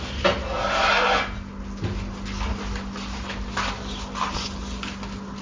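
Kitchen handling noises from a pizza on a metal baking tray being worked with a knife: a sharp knock about half a second in, a short rustle, then a few lighter clicks, over a steady low hum.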